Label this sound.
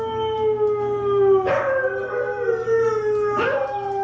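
dog howl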